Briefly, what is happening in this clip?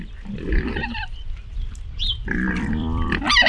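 Wild boar calling repeatedly: a long run of loud, high squeals that waver and glide in pitch, mixed with lower calls.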